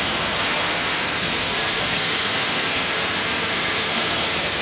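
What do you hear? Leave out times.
Steady mechanical running noise of a forklift working a hydraulic reel clamp down onto a stack of steel coils.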